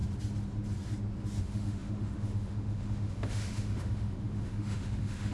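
A steady low hum runs throughout, with a few brief rustles of cloth and boot leather as trousers are pulled down over riding boots and the wearer stands up.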